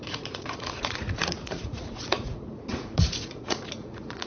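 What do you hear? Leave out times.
Pokémon card blister packaging being handled and torn open.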